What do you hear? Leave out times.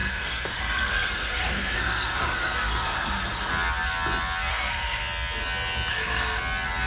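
Electric pet clipper running with a steady buzz as it is worked through a Scottish terrier's coat around the neck.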